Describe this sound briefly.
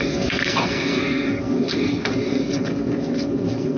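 Small metallic clicks and scrapes of a gloved hand working on exhaust manifold hardware, over a steady background hum.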